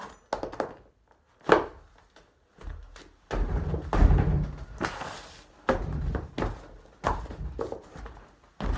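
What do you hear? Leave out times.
A knife scraping and sawing at a sneaker.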